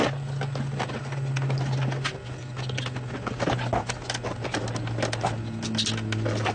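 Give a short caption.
Plastic clicks, knocks and rattles of a Honda GL1200 Gold Wing's instrument cluster being worked loose and lifted out of the front fairing.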